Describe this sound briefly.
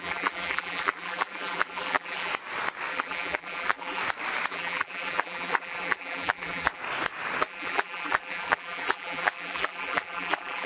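Concert audience applauding.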